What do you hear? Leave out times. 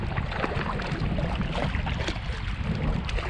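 Wind buffeting the microphone, with water splashing and lapping around a kayak out on open water.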